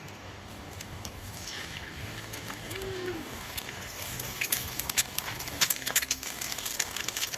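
An egg frying in hot oil on a griddle pan, sizzling. The hiss sets in about one and a half seconds in and builds to a dense, louder crackle of sharp spitting pops.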